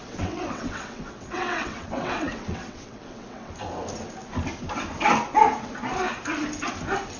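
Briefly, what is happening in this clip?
Young dogs at rough play, two Komondor puppies and an Australian Shepherd, giving short whines and yips in irregular bursts.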